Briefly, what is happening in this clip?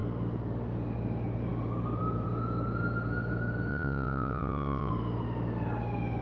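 Emergency-vehicle siren going by.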